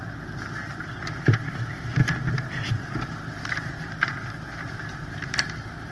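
Low, steady background rumble picked up by an open podium microphone, with a few faint clicks and knocks scattered through it.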